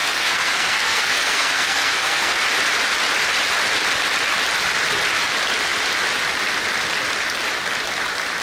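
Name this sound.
applause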